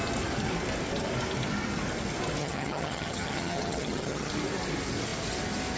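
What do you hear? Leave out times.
Market walk-through ambience.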